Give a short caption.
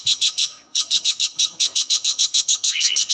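Budgerigar chatter.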